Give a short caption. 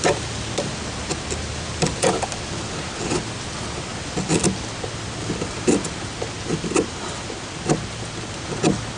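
Old Timer pocket knife blade shaving curls down a dry maple stick.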